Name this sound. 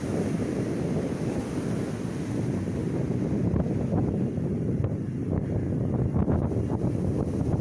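wind noise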